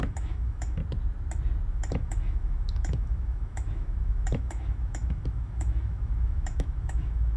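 Scattered light clicks from computer input devices, irregularly spaced, over a low steady hum.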